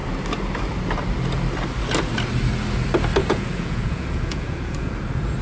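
Screwdriver working the back-panel screws out of a National RX-5060 radio cassette recorder: a few faint clicks and two short squeaks about three seconds in, over a steady low hum.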